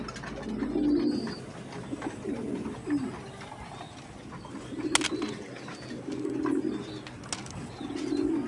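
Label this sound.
pigeon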